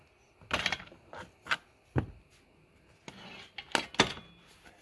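Screwdriver prying a plastic push pin out of car interior trim: a series of sharp plastic clicks and knocks, the loudest a little over one and a half seconds in.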